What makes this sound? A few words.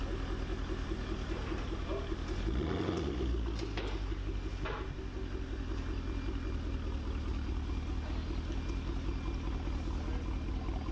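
car exhaust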